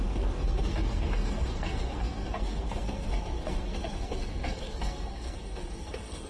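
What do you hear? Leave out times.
Freight train tank cars rolling past, their wheels rumbling and clicking on the rails. The sound fades as the last car passes and moves away.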